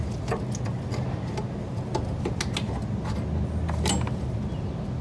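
Rear drum brake shoe adjuster star wheel being turned through the backing-plate slot with an adjuster tool, giving a scatter of irregular small clicks, one louder click about four seconds in, as the shoes are tightened towards the new drum.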